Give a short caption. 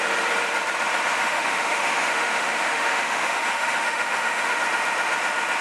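Gomaco GP 2000 slipform concrete paver's diesel engine running steadily, a constant mechanical drone with a few steady tones in it.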